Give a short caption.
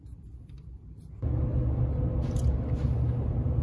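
Light metallic clicks and handling noises from a Quadrajet carburetor's linkage and body being turned in the hands.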